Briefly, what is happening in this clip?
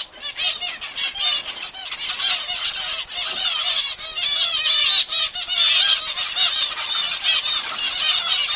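A flock of zebra finches calling.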